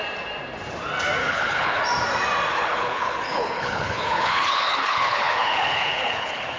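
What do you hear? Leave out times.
Volleyball match noise in a gymnasium: a continuous din of players' and spectators' shouting and calling, with the ball being hit and sneakers squeaking on the hardwood floor, echoing in the hall.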